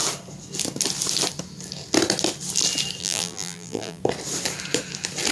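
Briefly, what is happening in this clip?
Scissors snipping and cutting through packing tape on a cardboard box, with irregular snips and the crinkle and tearing of the tape.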